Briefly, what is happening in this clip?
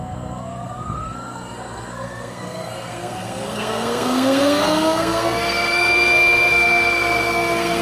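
Electric SAB Goblin Urukay RC helicopter spooling up.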